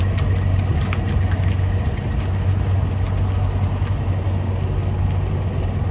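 Diesel engine of a long-hood semi truck pulling a loaded flatbed trailer away at low speed: a steady low drone.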